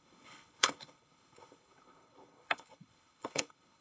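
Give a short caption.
Stiff photo cards being handled and laid down on a table: a string of light taps and clicks.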